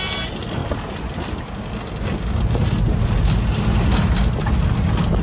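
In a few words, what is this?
vehicle horn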